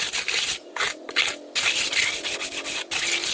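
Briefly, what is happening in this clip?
Steel trowel scraping and smoothing the top of damp sand-cement mix in a wooden batako mold: a gritty rasping in uneven back-and-forth strokes, broken by short pauses.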